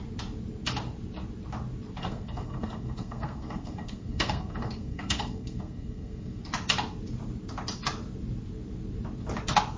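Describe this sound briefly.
Typing on a computer keyboard: faint, irregular key clicks.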